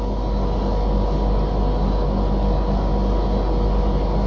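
Steady low hum and hiss with a few faint constant tones, unchanging throughout: background machine or electrical noise.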